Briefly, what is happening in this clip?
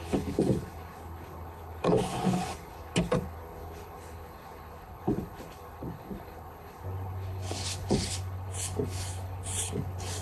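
Lumber knocking on a wooden deck: long boards and 4x4 posts being set down and stacked, giving several sharp wooden knocks.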